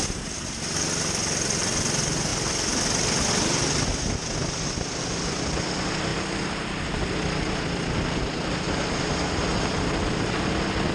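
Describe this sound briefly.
Racing kart engine running hard through a lap, its pitch rising and falling with speed.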